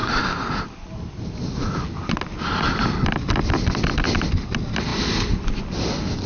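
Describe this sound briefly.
Paper towel rustling and crumpling in hand close to a helmet-mounted microphone.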